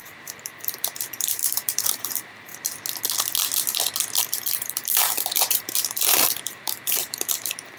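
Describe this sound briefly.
Foil wrapper of a trading-card pack being torn open and crinkled.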